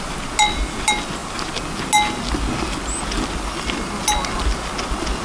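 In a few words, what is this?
sheep bell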